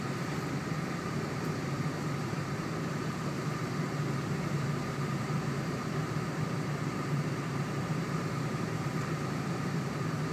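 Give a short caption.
Steady in-cab running noise of a 2007 four-wheel-drive Dodge truck driving on a snow-covered road: engine and tyre noise with a constant low drone.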